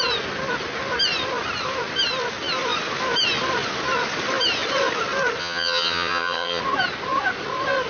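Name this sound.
bird flock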